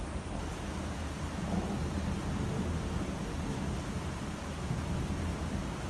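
Steady rain in a city: an even hiss of falling rain over a continuous low rumble, with no single claps or drops standing out.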